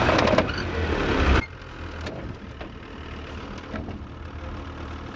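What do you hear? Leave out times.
Snowmobile engine idling with a steady low hum.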